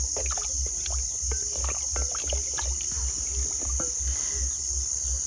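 Crickets trilling in a steady, high continuous band, over scattered clicks and knocks of a wooden spoon stirring stew in an aluminium pot and the liquid simmering.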